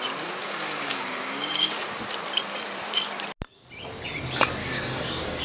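Outdoor rural ambience: birds chirping and insects over a soft steady haze, cut off by a brief dropout a little past halfway and followed by quieter ambience with a few light clicks.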